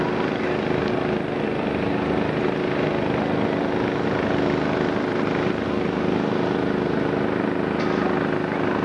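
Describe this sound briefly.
A steady engine drone with a constant hum, under an even hiss.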